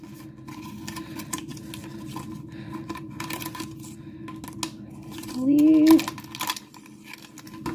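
Cardboard toy blind box being opened by hand: flaps pulled back and the inner carton slid out, with rustling and many small clicks and scrapes, then a foil bag handled near the end. About five and a half seconds in there is a brief pitched sound, rising slightly.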